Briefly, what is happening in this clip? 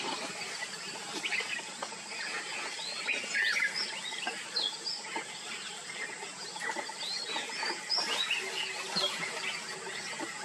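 Wild birds chirping and calling.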